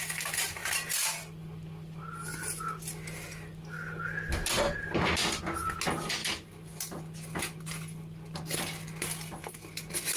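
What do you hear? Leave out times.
Thin aluminium drinks-can petals crinkling and clicking as the layered metal flower is handled and a wire is threaded through two holes in its centre.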